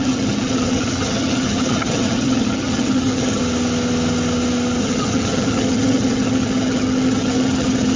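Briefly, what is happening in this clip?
Single-engine light airplane's piston engine and propeller running steadily at takeoff power through lift-off and climb-out, heard inside the cockpit: an even drone with a strong low hum.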